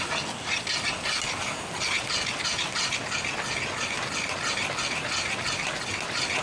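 Wooden spoon stirring a soy-sauce seasoning boiling in a nonstick frying pan: faint, irregular crackling and bubbling with the spoon's light scrapes against the pan.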